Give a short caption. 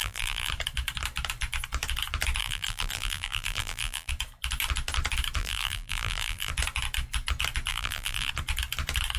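Fast, continuous typing on a Portico 68 Black Label mechanical keyboard fitted with KPRepublic Black Cherry Pie (BCP) linear Franken switches and Domikey Snake Chaser keycaps: a dense run of key presses with only a few brief breaks.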